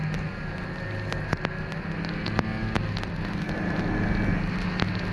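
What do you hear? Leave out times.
Snowmobile engine running while riding, its pitch holding fairly steady with small rises and falls, under a constant crackle of sharp clicks.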